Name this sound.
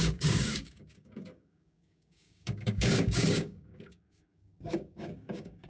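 cordless drill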